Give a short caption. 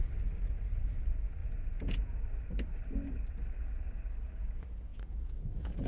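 Car cabin noise while driving slowly on a wet street: a steady low engine and road rumble with irregular clicks and rattles.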